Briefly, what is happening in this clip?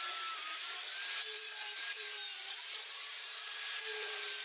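Electric angle grinder with a sanding disc, its motor whining steadily as the abrasive rubs across a pine panel.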